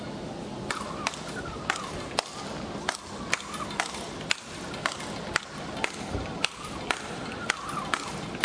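Speedball rally: a tethered ball hit back and forth with solid paddle rackets, sharp clacks about twice a second starting about a second in, with short squeaks between some hits.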